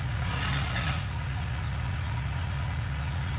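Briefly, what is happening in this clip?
Komatsu PC60-5 excavator's rebuilt diesel engine running at a steady idle.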